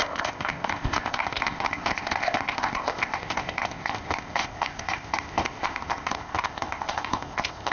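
A small group of people clapping: quick, irregular claps that keep up steadily throughout.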